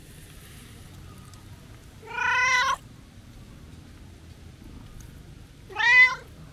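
A brown tabby-and-white cat meowing twice: a longer meow about two seconds in, and a shorter, louder one about five and a half seconds in.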